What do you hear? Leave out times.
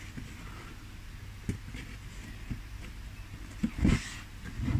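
Mostly quiet room tone with a few faint handling sounds of card roof pieces being held and pushed together by hand.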